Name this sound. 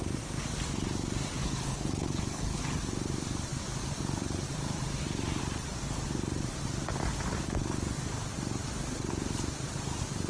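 cat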